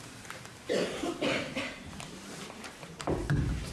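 A person coughing: two short coughs about a second in and a louder, heavier one near the end, close to the microphone.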